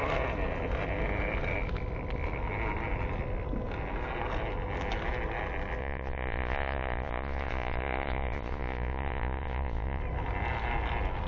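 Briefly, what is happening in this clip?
A WPL C44KM RC Toyota FJ45 scale crawler driving over loose gravel: its small electric motor and gearbox whine steadily while the tyres crunch and crackle on the stones. Wind rumbles on the microphone underneath.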